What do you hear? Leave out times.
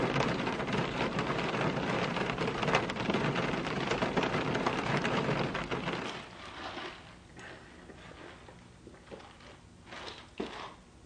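Rain drumming on a car's roof and windows, heard from inside the cabin as a dense, steady patter.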